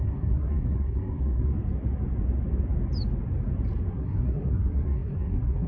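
Steady low outdoor rumble. About three seconds in, a small bird gives one brief high chirp that falls in pitch.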